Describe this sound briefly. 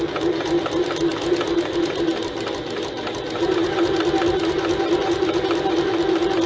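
Janome HD9 sewing machine running at a steady fast pace, basting a seam along piping on a straight gusset panel.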